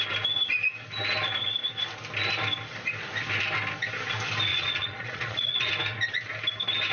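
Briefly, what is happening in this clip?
Electric concrete mixer running, its motor belt-driving the drum through a smaller motor pulley fitted to slow it down.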